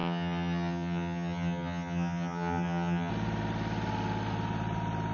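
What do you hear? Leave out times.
John Deere 5042 D tractor's three-cylinder diesel engine running steadily under load while pulling a ten-tine cultivator through sandy soil.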